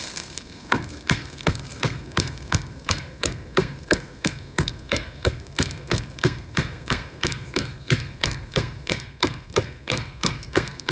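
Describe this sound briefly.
Hafted stone axe chopping into the trunk of a small black walnut sapling.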